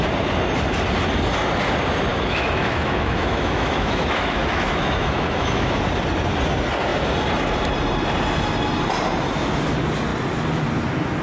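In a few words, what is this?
subway train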